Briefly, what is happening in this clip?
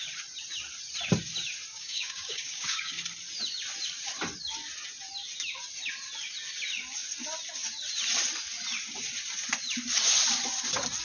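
Goats feeding on fresh-cut grass from a wooden trough: steady crackling, tearing and rustling of the leaves as they pull and chew, with a few sharper knocks against the wood.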